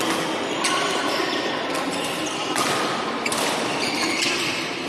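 Badminton rackets striking a shuttlecock in a rally: sharp smacks about once a second, the loudest a little past the middle. A steady hubbub of voices and play from neighbouring courts fills the hall behind them.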